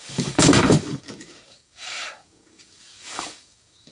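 A metal combination square clatters as it is picked up and set down on the MDF board: one loud, short knock and rattle, followed by two faint light taps.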